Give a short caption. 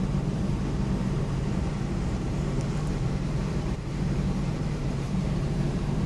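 A steady low hum of background noise, even in level throughout.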